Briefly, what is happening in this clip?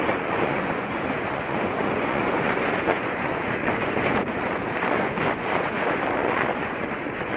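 Steady wind noise buffeting the microphone of a camera on a bicycle riding along a path, with no pauses.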